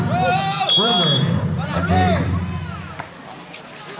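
A man's voice calling out in drawn-out tones for the first two and a half seconds, with a short high whistle about a second in. It then drops to quieter crowd murmur with two sharp knocks near the end, volleyball hits as a rally gets under way.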